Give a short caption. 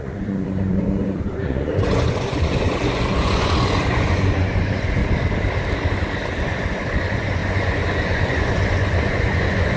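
Hovercraft engines running with a low steady hum.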